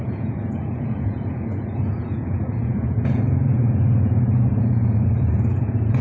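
Motor vehicle engines running in the street, a steady low rumble that grows louder about three seconds in. Two sharp clicks are heard, one near the middle and one near the end.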